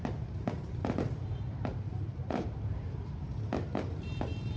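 Fireworks bursting: about nine sharp bangs at uneven intervals over a steady low rumble, with a brief high tone near the end.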